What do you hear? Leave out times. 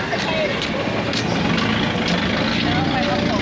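Outdoor traffic ambience: vehicle engines running with voices of people around.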